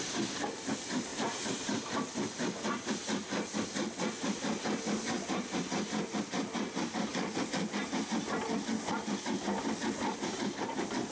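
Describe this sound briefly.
LNER K4 three-cylinder steam locomotive 'The Great Marquess' getting a train under way.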